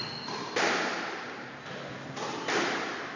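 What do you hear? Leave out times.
Squash rally.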